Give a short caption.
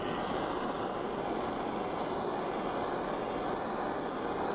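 Butane soldering torch burning with a steady hiss while it heats a sterling silver ring to flow easy solder paste into the seam.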